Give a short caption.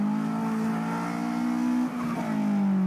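Toyota AE86's swapped-in Beams 3S-GE inline-four, heard from inside the cabin during a drift, revving up and down so that its pitch rises and falls several times.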